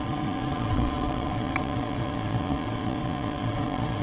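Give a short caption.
Steady electrical hum made of several held tones.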